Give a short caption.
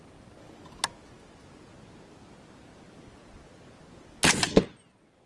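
Suppressed FN15 rifle in .300 Blackout, fitted with a Gemtech ONE suppressor, firing 220-grain subsonic rounds.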